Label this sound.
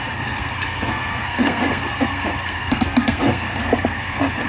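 computer mouse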